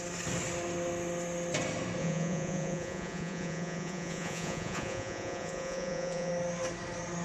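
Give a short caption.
Swarf briquetting press and its chip conveyor running with a steady, many-pitched machine hum. A few brief scrapes and clatters of metal chips being shovelled onto the conveyor sound over it.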